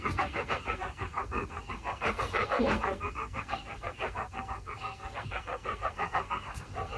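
Yellow Labrador retriever panting softly with mouth open, a quick, even run of short breaths.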